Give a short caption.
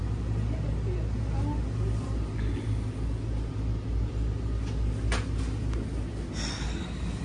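Low rumble inside a Terminal Link cable-hauled people-mover car as it pulls into the station and stops.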